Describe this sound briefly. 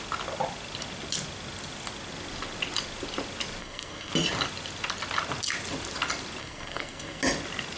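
Someone eating a meal.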